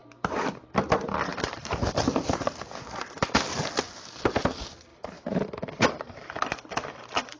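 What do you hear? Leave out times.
Plastic wrapping crinkling and tearing as a sealed trading-card box and its pack are opened, with clicks and taps of the cardboard box being handled.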